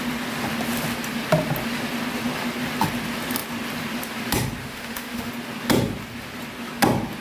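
A heavy chopping knife striking through a scorched pig's head into a thick wooden chopping block, about six chops roughly a second apart and harder toward the end, to take off an ear. A steady low hum runs underneath.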